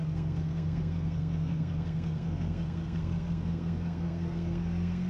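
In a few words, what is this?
tractor engine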